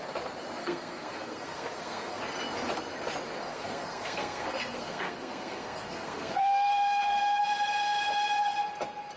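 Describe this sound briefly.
A narrow-gauge steam tank locomotive and its train pulling away and passing.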